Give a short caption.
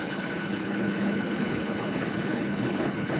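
Built-in airstair of a Boeing 737 extending from the forward door.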